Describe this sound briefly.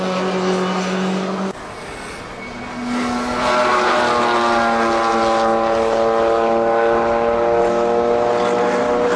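1960s sports-racing cars going past at speed one after another, including a Ferrari 250 LM and a Jaguar E-Type. The engine notes rise and fall in pitch with each pass and each gear change.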